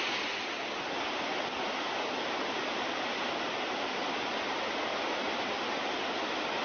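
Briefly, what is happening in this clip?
White water of the Krimml Waterfalls crashing down over rock in a steady rush, heaviest in the higher-middle range.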